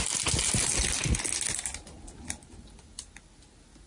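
Crackling and rustling of a diamond painting canvas and its glossy plastic cover film as it is lifted and handled, a dense run of small clicks that dies away about halfway through.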